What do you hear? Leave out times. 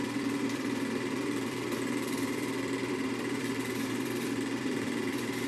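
Home-movie film projector running: an even mechanical drone with a thin steady whine.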